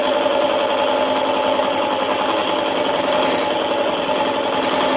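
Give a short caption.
Milling machine running a gear cutter through a gear blank held in a dividing head, cutting a tooth space at half depth: a steady motor hum with a constant high whine.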